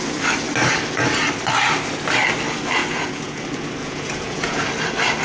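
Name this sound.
spatula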